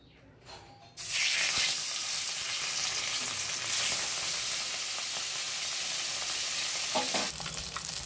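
Katla fish belly pieces, rubbed with salt and turmeric, sizzling as they shallow-fry in hot oil in a kadai. The sizzle starts suddenly a little under one and a half seconds in and runs steadily, with a few clicks and scrapes of a steel spatula near the end.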